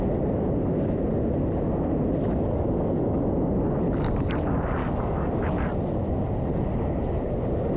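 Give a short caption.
Wind and rushing water buffeting an action camera's microphone as a surfboard rides a breaking wave through whitewater: a loud, steady rumbling rush.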